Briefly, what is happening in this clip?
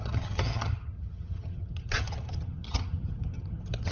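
Handling noise as old carpet is pulled back and brittle, flaking layers on wooden floorboards are picked at: scattered scraping, crackling and tearing.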